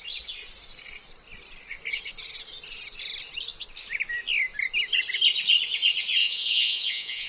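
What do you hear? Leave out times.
A chorus of many small birds chirping and trilling at once, high-pitched and unbroken.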